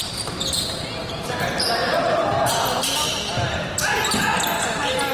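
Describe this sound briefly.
People calling out during an indoor basketball game, with a basketball bouncing on the wooden court, in a large, echoing sports hall.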